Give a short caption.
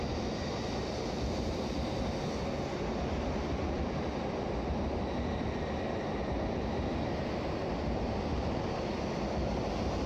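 N700S Shinkansen train departing the station.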